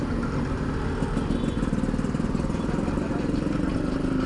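Yamaha RX100's 98cc single-cylinder two-stroke engine, breathing through an aftermarket expansion-chamber exhaust, running steadily at low revs with a rapid, even firing beat.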